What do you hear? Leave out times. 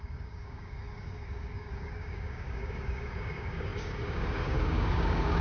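Diesel railcar train passing: engine hum and wheels rumbling on the rails.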